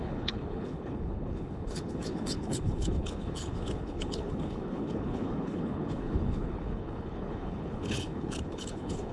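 A small knife scraping and clicking against a shell as shellfish bait is cut open on rock, in quick runs of sharp clicks about one and a half seconds in and again near the end, over a steady low rush of wind and surf.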